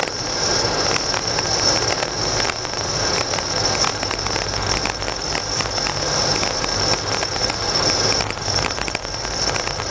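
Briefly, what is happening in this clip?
A car driving on a snow-covered road, heard from inside the cabin: a steady hiss and low rumble with a continual fine crackle of the tyres on packed snow.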